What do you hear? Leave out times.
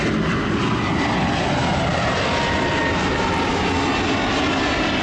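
Jet engines of an Airbus A320-family airliner at high power as it climbs away.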